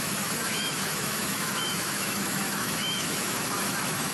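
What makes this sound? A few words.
animal call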